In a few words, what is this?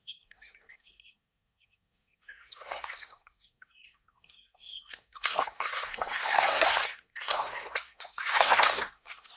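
water splashing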